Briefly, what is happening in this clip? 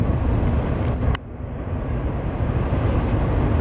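CSX intermodal container train rolling past: a steady rumble of wheels on rail with scattered clicks and clanks.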